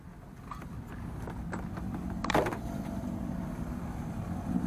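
A door handle and latch click, then a sharp knock about halfway through, over a low vehicle rumble that grows steadily louder. An engine hum comes in near the end.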